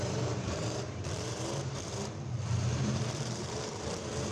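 Demolition derby cars' engines running, a steady low rumble from several cars at once.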